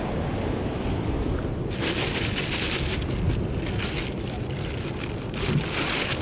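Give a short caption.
Steady surf with wind buffeting the microphone.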